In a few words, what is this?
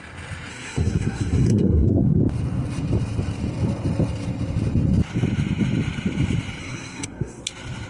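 torch lighter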